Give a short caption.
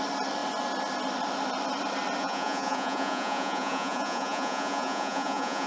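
Lathe spinning an Alumilite resin pen blank at about 3,000 rpm while a turning tool cuts it, a steady whir with the hiss of the cut.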